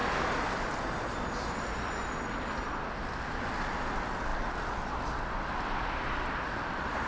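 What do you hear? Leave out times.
Steady city traffic noise from a busy multi-lane road.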